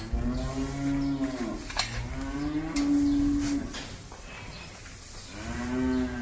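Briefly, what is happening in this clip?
Dairy cows mooing.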